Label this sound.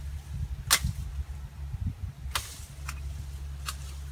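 branches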